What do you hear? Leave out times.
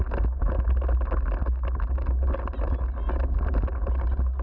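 Continuous rattling rolling noise from a dog-pulled wheeled rig running over a rough forest track, with many small clicks and knocks, and wind buffeting the microphone as a steady low rumble.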